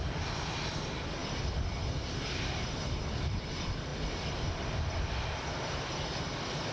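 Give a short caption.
Twin GE F404 turbofan engines of an F/A-18 Hornet taxiing at low power: a steady high-pitched whine over a low rumble.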